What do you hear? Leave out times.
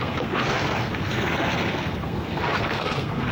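Small waves lapping in shallow seawater.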